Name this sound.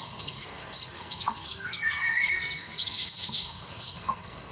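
songbird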